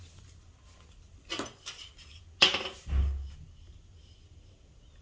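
A metal ruler handled and laid down on a table over fabric: a couple of light clicks, then a sharp clack about two and a half seconds in and a duller knock right after.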